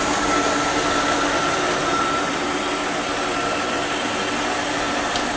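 Midea M7 robot vacuum running as it cleans the floor: a steady whir of suction fan and brushes with a thin high whine that fades about halfway through as it moves away.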